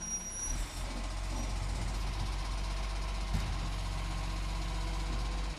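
Side-loader garbage truck's diesel engine running up to a steady, loud drone about half a second in, as it powers the hydraulic arm to pick up a kerbside bin. The drone drops off sharply just before the end.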